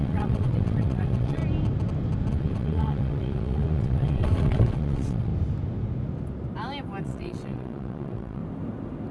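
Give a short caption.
Steady low rumble of a car on the move heard from inside the cabin.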